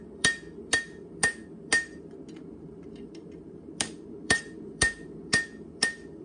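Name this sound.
hammer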